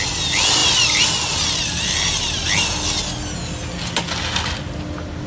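Cordless drill driving a screw through the banner into the steel frame, running for about four and a half seconds with its pitch wavering up and down as it bites, then stopping. A sharp click comes near the end.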